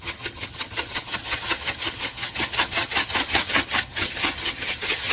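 Handheld pepper grinder twisted over a bowl of pasta salad: a steady run of rapid, even grinding clicks, about five or six a second.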